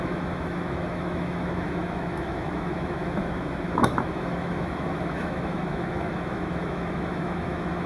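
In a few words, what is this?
background noise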